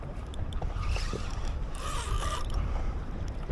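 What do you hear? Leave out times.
Motorboat under way on the water.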